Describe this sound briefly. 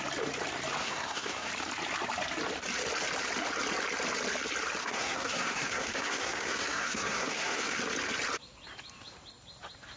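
Water gushing from a tap into a metal basin, with splashing from hands washing fruit in it.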